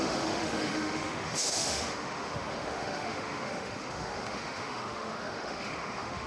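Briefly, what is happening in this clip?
Road traffic going by on a busy street.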